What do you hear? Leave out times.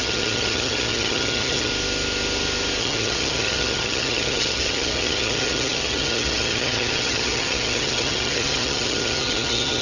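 Steady hum and hiss of a running plasma-cutting setup, a Hypertherm 65 plasma cutter on a CNC plasma table, while the torch moves between cuts on a steel sheet. A higher hiss.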